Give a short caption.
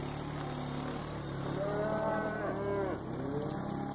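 Beef cattle in a herd mooing.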